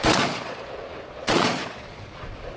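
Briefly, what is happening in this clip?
Black Aces Tactical Pro Series bullpup 12-gauge semi-automatic shotgun fired unsuppressed with 2¾-inch shells.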